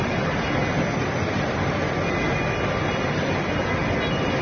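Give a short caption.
Automatic wire mesh powder coating machine running: a steady, unbroken machine noise from its motors, with no change in pitch or level.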